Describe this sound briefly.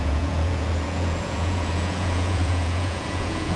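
KiHa 47 diesel railcar pulling away. Its diesel engine runs with a deep hum, and its wheels click over the rail joints.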